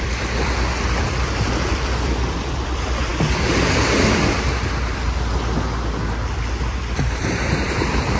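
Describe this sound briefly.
Small surf waves breaking and washing up onto a sandy beach.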